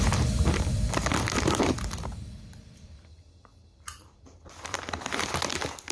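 Crinkly metallic foil snack bag being handled and crumpled, in bursts of crackling rustle with a quieter lull about halfway through.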